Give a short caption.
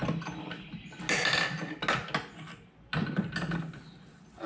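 Irregular metal clinks and knocks as a crankshaft with its connecting rods is set into an aluminium VW air-cooled engine case half, the rods and crank knocking against the case and its studs.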